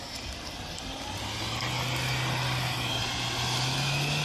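Lada Niva's engine pulling under load as the 4x4 climbs a muddy slope. It comes in about a second in, growing louder and rising slightly in pitch as the car nears.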